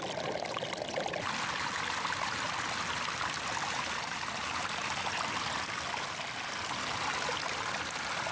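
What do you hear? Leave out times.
Running water splashing and trickling over rocks in a mountain stream, with a steady rush from the Jhelum River.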